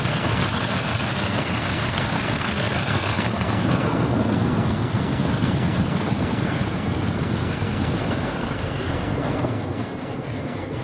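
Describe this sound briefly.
Automatic car wash heard from inside the car.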